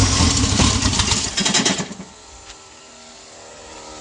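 Turbocharged 1972 Plymouth Valiant's engine running at idle, then its sound drops away sharply about two seconds in. The engine struggles to hold an idle and dies after a minute or two unless given a little gas; the owner hopes raising the idle on the carb will cure it.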